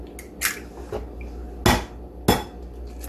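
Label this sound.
egg cracking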